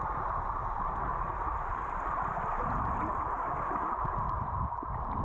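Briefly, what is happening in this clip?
Underwater noise of a swimming pool picked up by a submerged camera: a steady mid-pitched hiss over a shifting low rumble.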